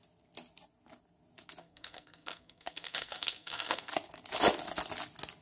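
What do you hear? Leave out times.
Foil booster-pack wrapper crinkling and rustling in the hands, with cards being handled.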